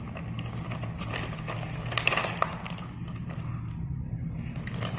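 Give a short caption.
Slate pencil sticks clinking and rattling against each other as a hand stirs through a heap of them.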